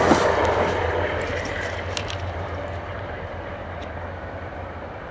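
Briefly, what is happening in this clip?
Amtrak passenger train passing close at speed, its cars' wheels clattering over the rail joints in a loud rush.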